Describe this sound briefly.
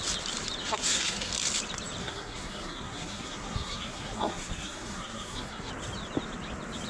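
Chickens clucking, with short chirps and calls throughout.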